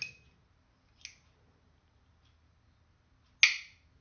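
Bolster-activated automatic folding knife with a liner lock clicking as it is worked by hand: a sharp metallic click with a short ring, a smaller click about a second later, and a louder snap near the end as the blade goes shut.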